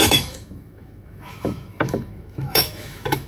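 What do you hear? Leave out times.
Metal spoon clinking and scraping against a glass food container, in short sharp taps at irregular intervals as food is scooped out.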